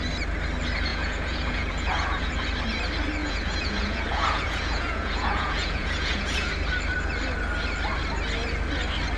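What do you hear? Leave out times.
Birds chirping and calling in a dawn chorus.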